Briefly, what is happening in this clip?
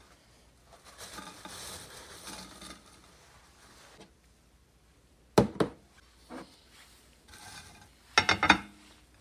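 Dishes and food being handled on a table: fries and chicken tenders shuffled around a plate, with rustling and light clattering, and a few sharp knocks of dishes set down.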